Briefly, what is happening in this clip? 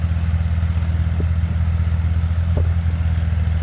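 Farm tractor's diesel engine running steadily with a fast, even throb as it drags a rear leveling blade through loose soil.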